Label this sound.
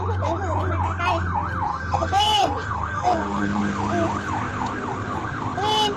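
siren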